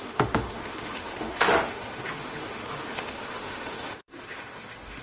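Chicken asado stew simmering in a nonstick wok, a steady bubbling in the sauce, with a couple of light clicks about half a second in and a short louder noise near two seconds in. The sound drops out for an instant about four seconds in.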